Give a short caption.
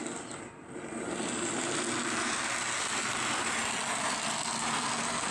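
Model diesel locomotives running on a model railway layout.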